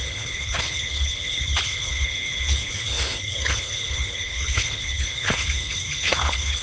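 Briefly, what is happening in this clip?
Dog gnawing on a bone: irregular sharp clicks and cracks of teeth on bone, over a steady high trilling of night insects.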